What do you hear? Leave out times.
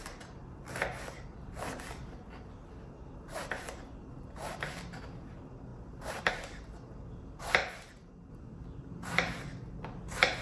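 Kitchen knife cutting an aubergine into cubes on a wooden cutting board.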